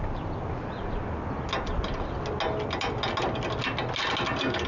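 Sharp metal clicks and rattles in a few short clusters from a Green Touch trimmer rack's locking handle being turned and its padlock handled. The handle still turns to unlock with a No. 3 Master padlock fitted, because part of that lock is too long to hold the rack locked.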